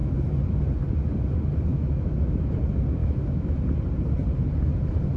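Steady low rumble of a car being driven, its engine and tyre noise heard from inside the cabin.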